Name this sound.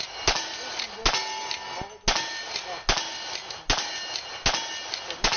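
rifle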